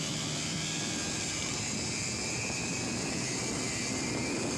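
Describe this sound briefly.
Small motorcycle-type engine held at high revs under full throttle, heard from on board at speed with wind rushing over the microphone. The sound stays loud and steady.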